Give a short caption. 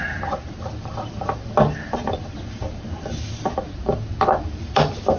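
Screwdriver backing the small screws out of the Snoo's plastic motor housing: irregular small clicks and scrapes, with a few sharper taps from handling the parts.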